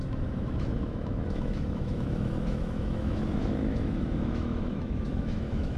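Husqvarna FE 501 supermoto's single-cylinder four-stroke engine running under way, its note climbing slightly and then holding steady, over heavy wind rush.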